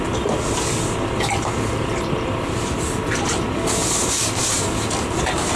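A small yellow perch being handled, unhooked and let back into the ice-fishing hole: scattered light clicks and knocks, rubbing, and dripping water, with a short burst of hiss about four seconds in.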